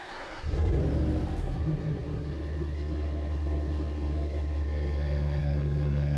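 Ram 1500 pickup's V8 engine being cranked by the starter for about a second, then catching with a brief flare of revs and settling into a steady idle.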